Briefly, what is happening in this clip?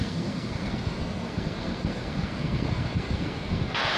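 Wind rumbling on an outdoor launch-pad microphone, a steady low noise.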